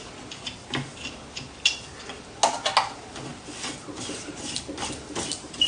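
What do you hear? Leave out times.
Hands rubbing and turning a freshly sanded wooden dowel on the pivot pin of a sanding jig.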